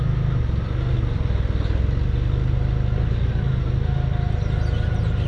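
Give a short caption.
Forklift backing up.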